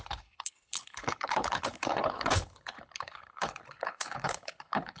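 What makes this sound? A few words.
plastic packaging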